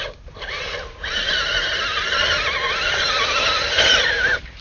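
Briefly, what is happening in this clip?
Radio-controlled mud truck's drive motor and gears whining, the pitch rising and falling with the throttle and cutting out briefly several times as the throttle is released.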